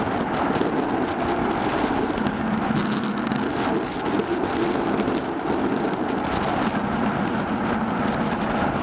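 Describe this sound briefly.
Steady rush of tyre and wind noise from a road bike riding along, picked up by a bike-mounted camera.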